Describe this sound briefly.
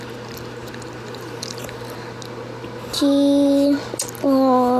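Pencil scratching softly on notebook paper as words are written.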